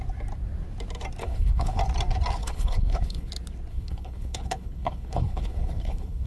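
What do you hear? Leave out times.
Irregular light clicks and crackles of a clear plastic bottle being handled and thin wire being twisted around a tree branch to hang it, over a low rumble.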